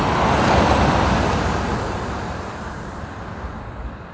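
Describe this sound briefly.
A car driving past close by.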